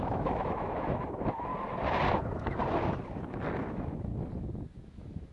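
Wind buffeting the microphone, a loud gusty rumble with no pitch to it that dies down about four and a half seconds in.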